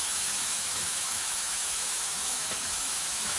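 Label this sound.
griddle sizzle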